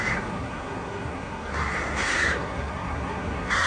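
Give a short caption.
Crow cawing.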